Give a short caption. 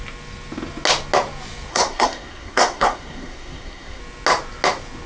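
Chiropractic adjusting hammer.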